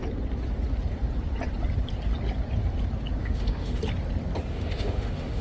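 Outdoor ambience dominated by a steady low wind rumble on the microphone, with faint scattered ticks.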